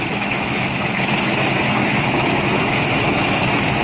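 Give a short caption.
Pezzolato PTH 30/50 tractor-PTO wood chipper running at speed and chipping crane-fed branches, with the tractor engine working under load: a loud, continuous dense grinding noise.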